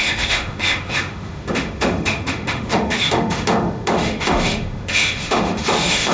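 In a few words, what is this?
scraping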